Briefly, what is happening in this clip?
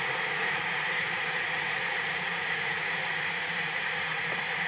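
Steady underwater noise: an even hiss with a low hum beneath it, unchanging throughout, with no breaths, knocks or other distinct events.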